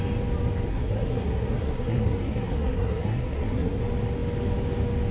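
Combine harvester running steadily, heard from inside its cab as it harvests corn and unloads grain through its auger on the go: an even machine drone with a constant hum.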